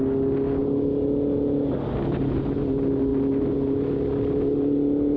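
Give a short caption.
Honda CBR650R inline-four engine pulling up through the gears, its pitch climbing in steps between shifts.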